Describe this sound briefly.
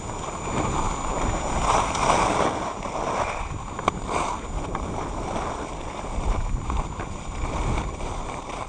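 Wind buffeting the microphone, with the hiss and scrape of sliding over snow, while riding down a ski slope.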